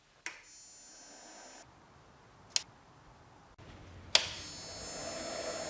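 Sharp switch-like clicks, about half a second in, near three seconds and near four and a half seconds. After the first and the last click, a bi-xenon HID projector's ballast sets up a high-pitched electrical whine with hiss as the lamp is struck. The last whine is louder and runs on steadily.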